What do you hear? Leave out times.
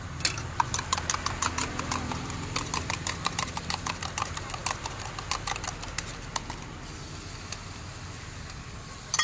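Spoon beating eggs in a small steel cup.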